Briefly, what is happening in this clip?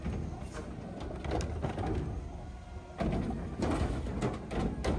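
Mack LR garbage truck's Curotto-Can automated arm at work.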